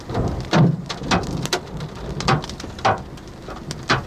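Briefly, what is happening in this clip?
Hailstones striking a Subaru Crosstrek's roof and windshield in sharp, irregular bangs over a steady hiss of heavy rain, heard from inside the car.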